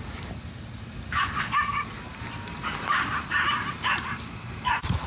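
Leafy branches rustling and shaking from about four and a half seconds in. Before that, a few short animal calls sound in the background.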